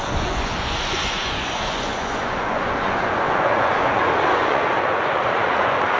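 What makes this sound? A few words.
jet airliner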